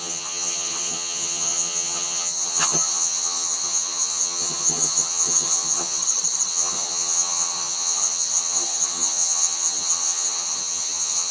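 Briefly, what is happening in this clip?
Steady, high-pitched chorus of insects in the bush, with a few faint soft knocks.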